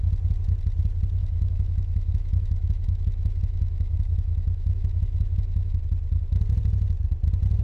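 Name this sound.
motorcycle engine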